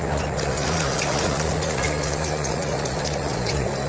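Steady outdoor background noise with a low, even hum and a few faint ticks.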